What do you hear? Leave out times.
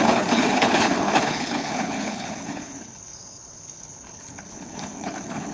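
Drifter drift kart's wheels rolling and sliding over asphalt, a rough grinding rumble that swells as the kart comes close and fades as it pulls away, several times over. Crickets chirp steadily in the background.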